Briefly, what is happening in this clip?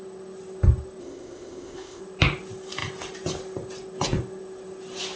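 Vans Old Skool sneakers on a wooden floor.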